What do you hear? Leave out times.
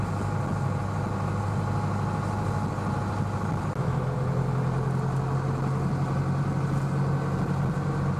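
Tractor engine running steadily, heard from inside the cab while driving.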